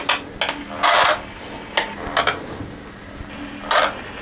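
Irregular sharp clicks and short bursts of static crackle over a steady low electrical hum, from homemade electromagnetic field amplifiers turning field activity into sound. The longest burst is about a second in, and another comes near the end.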